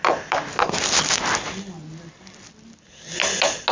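Small hard-plastic Littlest Pet Shop figurines being handled: a few sharp clicks and a brief rustle, then another quick cluster of clicks near the end.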